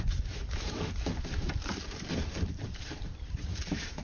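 Rustling, bumping and knocking of gear being handled in a kayak, in many irregular small knocks, over a steady low rumble on the microphone.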